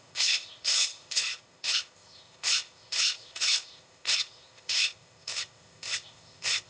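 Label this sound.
hand file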